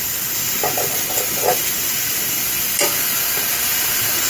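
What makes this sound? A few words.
clicks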